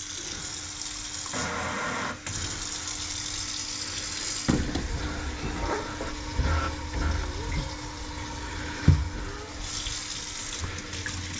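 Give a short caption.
Hot water running from a kitchen faucet into the sink and down a freshly cleared drain, the soapy water cutting the grease as the drain flows.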